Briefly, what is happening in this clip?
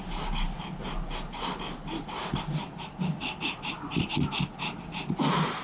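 French bulldog breathing noisily in its sleep.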